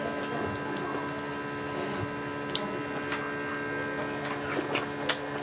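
Eating sounds of grilled fish and rice picked and eaten by hand: scattered small clicks and mouth smacks, the sharpest about five seconds in. A steady electrical hum runs underneath.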